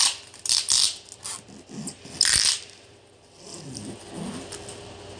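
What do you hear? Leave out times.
A large cardboard shipping box being opened by hand: a rapid series of about eight short ripping, scraping noises as tape and cardboard flaps are pulled.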